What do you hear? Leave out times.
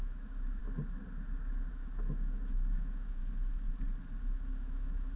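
Mercedes-Benz C-Class coupe driving at speed, heard from inside the cabin: a loud, steady low rumble of engine and road.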